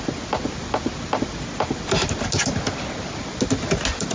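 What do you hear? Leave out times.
Soft typing on a Logitech multi-device Bluetooth keyboard with round keys, key clicks in quick runs and short pauses.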